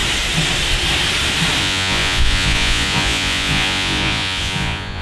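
0-4-0 tank steam locomotive Flagg Coal #75 starting off with its cylinder cocks open: a loud, steady hiss of steam with low exhaust thumps under it. About five seconds in the hiss drops away, leaving a regular beat of about three strokes a second as the engine moves off.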